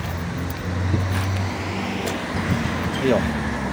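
Background road-traffic noise outdoors: a low, steady hum that swells slightly about a second in.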